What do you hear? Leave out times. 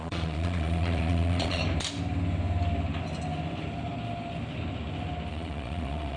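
A 1960s Fuller 33 kV on-load tap changer mechanism being run through its taps. A steady low mechanical hum with a faint, slowly falling whine swells and fades as the contact carriages travel along the screw shafts. Sharp clicks sound as the contacts switch.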